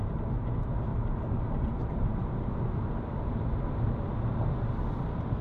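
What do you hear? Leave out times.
Steady low rumble of a car on the move in rain, heard inside the cabin through a dashcam's built-in microphone, with faint ticks scattered through it.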